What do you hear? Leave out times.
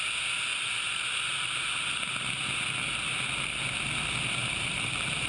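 Steady rush of wind and engine noise from an HH-60 Pave Hawk helicopter in flight, picked up by a camera mounted outside on the airframe.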